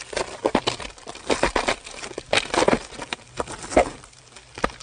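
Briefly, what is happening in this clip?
Foil wrapper of a Bowman Draft Super Jumbo baseball card pack being torn open and crinkled by hand.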